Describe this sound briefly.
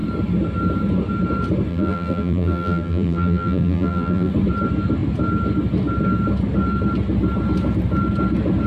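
JCB backhoe loader's diesel engine running steadily while its reversing alarm beeps in a regular on-off rhythm.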